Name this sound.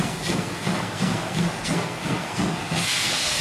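steam locomotive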